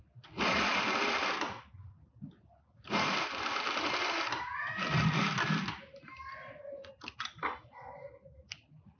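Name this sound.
sewing machine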